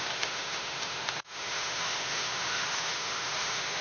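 Julienned carrots frying in hot oil in a nonstick frying pan: a steady sizzling hiss with light crackles. The sound breaks off for a moment about one and a half seconds in and picks up again unchanged.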